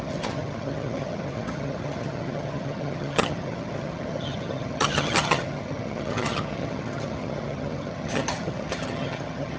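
A small Axial SCX24 RC rock crawler working over rocks: a steady low whir from its drivetrain under the sharp clicks and knocks of its tires and plastic body striking stone. The loudest knocks come in a quick cluster about five seconds in, with a few more later as the truck slides sideways off the rocks.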